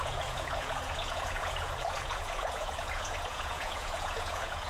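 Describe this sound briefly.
Chalk stream flowing and trickling, a steady rush of water with fine splashing detail over a low steady rumble.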